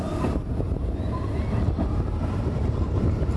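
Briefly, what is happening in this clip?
Expedition Everest roller coaster train rolling along its steel track: a steady low rumble, with wind buffeting the microphone.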